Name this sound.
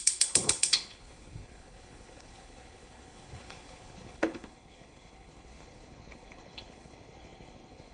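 clicking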